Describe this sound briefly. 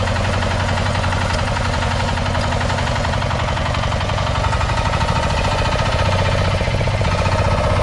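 Single-cylinder diesel engine of a walk-behind power tiller running steadily under load as it drags a wooden levelling plank over tilled soil.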